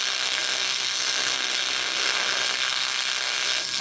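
AC TIG welding arc on thick aluminum, shielded with a 50/50 helium–argon mix, buzzing steadily with a crackling hiss while filler rod is dabbed into the puddle. The arc cuts off abruptly near the end.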